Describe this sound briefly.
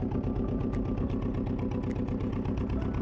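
A fishing boat's inboard engine running steadily with a fast, even beat.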